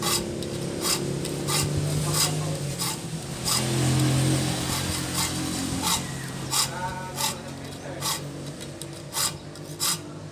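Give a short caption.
A hand file rasping across the teeth of a handsaw clamped in a vise as the saw is sharpened.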